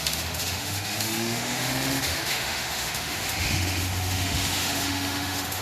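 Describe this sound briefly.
Steady rain falling.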